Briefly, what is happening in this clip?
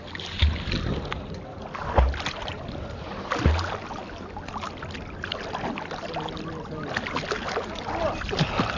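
Water sloshing and splashing close to the surface.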